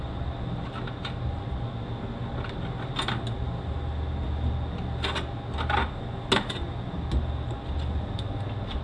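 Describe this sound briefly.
Metal parts of a 6T70E automatic transmission clinking now and then as they are handled and lifted out of the case, about a dozen separate clinks, over a steady low hum.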